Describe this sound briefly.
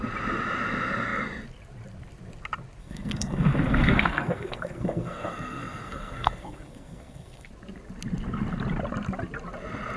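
Scuba diver breathing through a regulator underwater.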